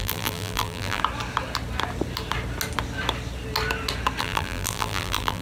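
Irregular sharp clicks and crackles, a few a second, from hands working gelled hair into a bun close to the microphone.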